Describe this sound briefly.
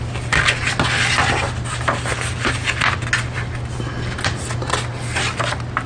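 An album photobook being pulled from a plastic CD jewel case and paged through by hand: scattered sharp plastic clicks and taps with paper rustling as glossy pages are turned, over a steady low hum.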